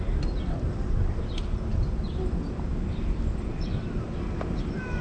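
Outdoor ambience: a low rumble of wind on the microphone with a few faint bird chirps. Near the end a long held note starts, sliding slightly down.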